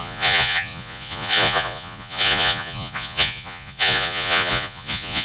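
Ice and icicles being knocked off a snow-laden roof gutter with a long pole: about six sharp, separate knocks as chunks of ice break loose.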